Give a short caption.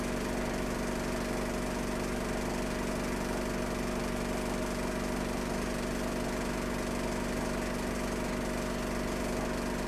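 A small motor's steady, even drone over hiss, with no change in pitch or level.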